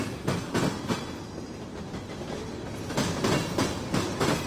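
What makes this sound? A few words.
freight train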